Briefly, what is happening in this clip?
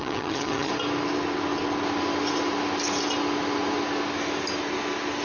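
A metal fork clicking and scraping against a stainless-steel pot and a steel plate as cooked taco shells are lifted out, a few separate clicks, over a steady hiss and low hum.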